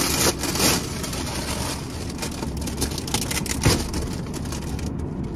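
Wrapping paper being torn and crinkled off a gift in short bursts, over a steady low hum.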